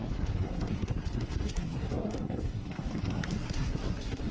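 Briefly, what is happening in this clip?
Wind buffeting the microphone of a mountain bike rider's action camera, with a steady low rumble from tyres on a dirt and gravel trail and frequent sharp clicks and rattles from the bike jolting over bumps and stones.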